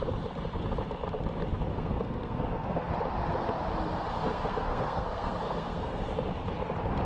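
Steady rush of wind buffeting a bike-mounted action camera's microphone while cycling, mixed with the rumble of road traffic passing.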